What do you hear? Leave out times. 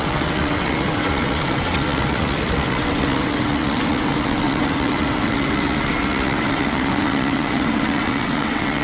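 Paper-pulp reject separator running: a steady machine drone with a constant low hum and a faint high tone over it.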